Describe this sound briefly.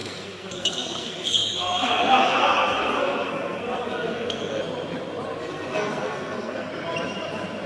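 Echoing sports-hall background of people talking.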